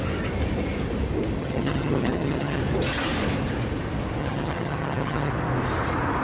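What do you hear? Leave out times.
Freight train cars rolling slowly past: a steady low rumble of steel wheels on rail, with clicks as the wheels cross rail joints.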